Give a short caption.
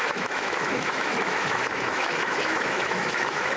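Large audience applauding, a dense, steady clapping throughout.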